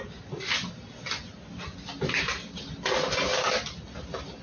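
Canadian polymer banknotes crinkling and rustling as they are picked up and sorted by hand: several short crinkles, the longest and loudest a little past halfway.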